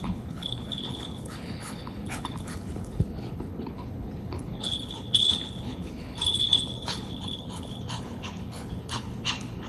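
A small collar bell jingling in short bursts as the pets move about, with light scattered clicks.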